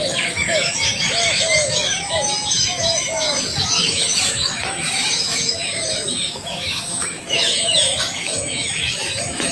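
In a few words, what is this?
bird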